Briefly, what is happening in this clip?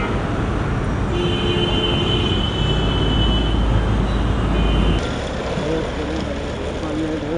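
Road traffic running.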